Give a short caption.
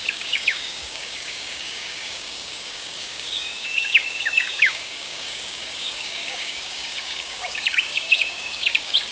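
Rainforest ambience: many birds chirping and calling in short whistled notes and trills over a steady hiss.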